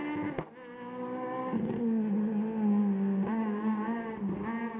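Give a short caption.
Rally car engines run hard at high revs on a stage, the note climbing and falling with repeated gear changes and lifts for corners.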